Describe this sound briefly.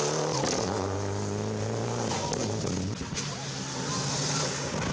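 Rally cars, including Mitsubishi Lancer Evolutions with turbocharged four-cylinder engines, passing one after another through a gravel corner at speed. The engines rev up and fall back repeatedly through the gear changes, over the hiss of gravel thrown by the tyres. The sound jumps abruptly a few times as one car gives way to the next.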